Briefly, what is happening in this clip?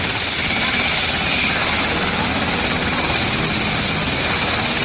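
Marine One presidential helicopter running on the ground: a steady, unbroken rotor and turbine noise with a constant high whine.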